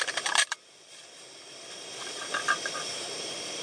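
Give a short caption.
Steady hiss of cassette-gas burners, from the camp stove under the pot and the small gas heater.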